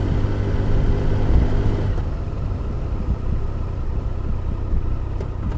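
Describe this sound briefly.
Triumph Tiger 1050 three-cylinder engine running on the road with wind noise.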